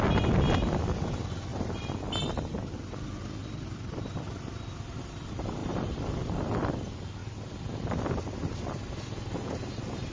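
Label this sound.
wind noise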